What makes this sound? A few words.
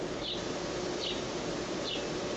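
sparrow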